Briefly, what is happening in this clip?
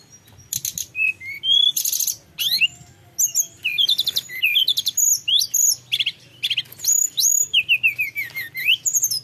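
Hill blue flycatcher singing vigorously, an almost unbroken run of varied clear whistled phrases mixed with fast trills and high chips.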